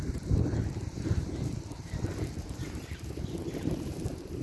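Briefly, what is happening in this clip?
Wind buffeting the microphone outdoors.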